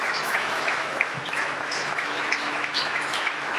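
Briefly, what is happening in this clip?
Congregation applauding.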